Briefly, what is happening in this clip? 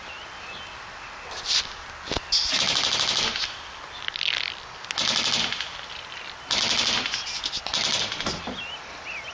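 King Arms M4A1 airsoft electric gun firing loud, short full-auto bursts, again and again with short gaps between them.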